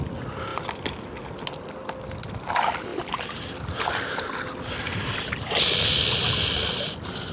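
Shallow seawater splashing and sloshing with small scattered clicks as hands pull wild wakame from the rocks. Near the end comes a hiss of water streaming for about a second and a half, as a frond is lifted out dripping.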